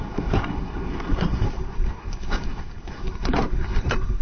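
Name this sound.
keys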